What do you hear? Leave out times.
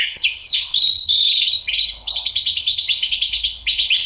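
White-rumped shama (murai batu) singing.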